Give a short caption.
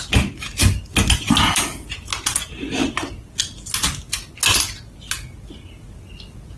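Small hard objects clicking and rattling as a hand picks through loose parts on a work mat.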